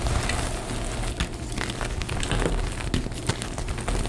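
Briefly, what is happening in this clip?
Bare hands squeezing and crumbling chunks of gym chalk: a dense run of dry crunches and crackles with gritty powdery rustling.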